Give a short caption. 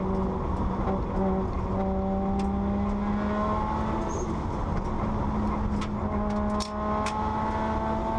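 Rally car engine heard from inside the cockpit at speed on a stage, pulling through the gears.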